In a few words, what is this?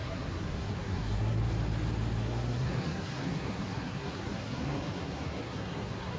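car engine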